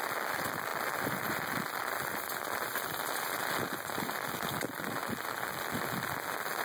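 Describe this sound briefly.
Steady rain falling, with many small drops ticking close by.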